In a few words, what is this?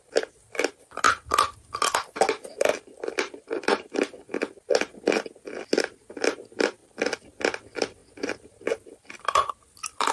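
chalk chewing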